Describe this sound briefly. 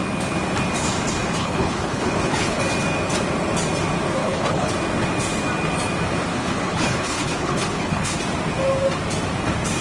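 HM-ZD350K automatic rigid box machine running: a steady mechanical din with irregular clicks and a faint steady high whine.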